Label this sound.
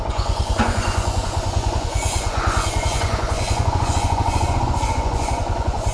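motorcycle engine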